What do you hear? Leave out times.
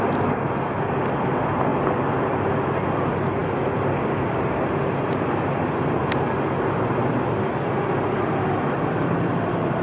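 Steady rumble of road traffic and engines.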